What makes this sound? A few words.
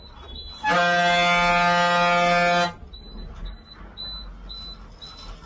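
vehicle horn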